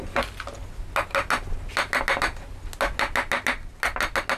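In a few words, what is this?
hammer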